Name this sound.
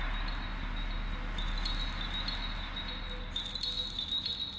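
chimes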